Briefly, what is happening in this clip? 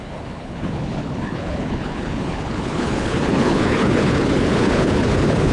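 Ocean waves breaking beside a rock jetty and washing up the beach, with no tone to it, in two long surges.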